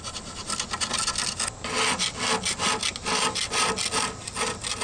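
Gasket scraper scraping the old gasket and its black residue off the ceramic rim of a Big Green Egg, in repeated strokes about three a second that grow louder about two seconds in. The rim is being scraped back to bare ceramic so a new gasket will stick.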